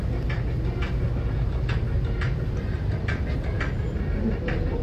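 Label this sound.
footsteps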